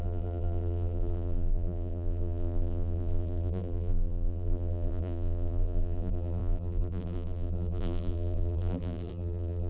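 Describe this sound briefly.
Automated side-loader garbage truck's diesel engine running with a heavy low rumble and a whine that drifts up and down in pitch, broken by a number of sharp clanks and knocks.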